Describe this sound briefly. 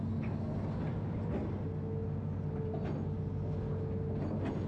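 Amphibious excavator's diesel engine running steadily.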